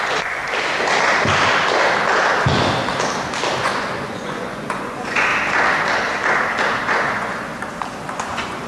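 Murmur of spectators echoing in a sports hall, with scattered sharp clicks of a table tennis ball.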